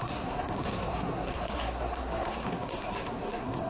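Steady low hum and hiss with a faint steady tone, dotted with many small, quick clicks and crackles.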